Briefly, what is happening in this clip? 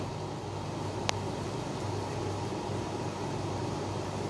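Steady hiss of rain outdoors with a low hum beneath it, broken by a few sharp ticks.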